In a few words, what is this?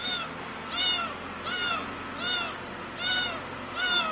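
kitten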